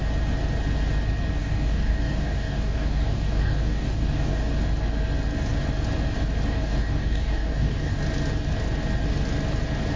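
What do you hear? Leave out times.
Helicopter in flight, heard from inside the cabin: a loud, steady low rumble of rotor and engine, with a constant whine over it.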